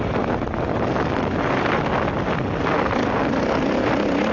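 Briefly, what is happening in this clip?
Dirt bike engine running under way, its pitch wavering with the throttle, with wind buffeting the microphone.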